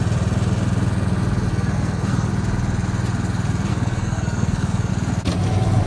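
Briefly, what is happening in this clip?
Small engine of a mortar mixer running steadily under load as it turns a batch of water and stucco cement.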